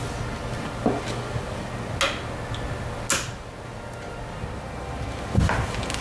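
Several sharp, irregular clicks and taps from hands working a small neodymium magnet and a tube of CA glue against the edge of a metal door, over a faint low hum.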